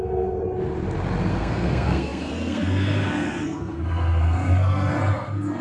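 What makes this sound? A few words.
street traffic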